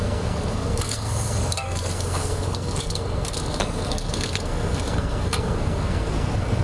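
Seafood in sauce sizzling in a steel wok while a steel spatula stirs it, scraping and clinking against the pan, louder hissing for a couple of seconds about half a second in. A steady low rumble runs underneath.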